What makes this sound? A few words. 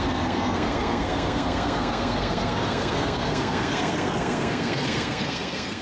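diesel train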